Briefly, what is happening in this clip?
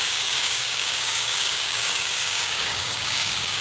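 Pork ribs, pineapple and peppers sizzling as they are stir-fried in a wok.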